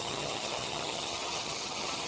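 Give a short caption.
Maize dryer's big fans running, a steady loud rushing.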